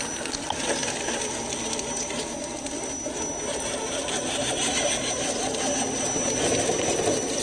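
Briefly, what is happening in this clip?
Electric motor and gearbox of a scale RC crawler truck whining as it drives through mud and water. A high steady whine sits over a gear hum.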